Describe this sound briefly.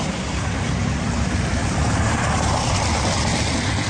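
Two cars driving past on a wet street, their tyres hissing on the wet surface.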